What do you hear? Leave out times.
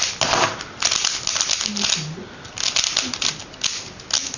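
QiYi Thunderclap v1 3x3 speedcube being turned rapidly one-handed.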